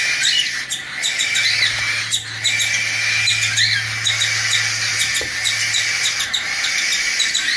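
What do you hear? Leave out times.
Young cockatiel chick making food-begging calls while being hand-fed formula from a syringe.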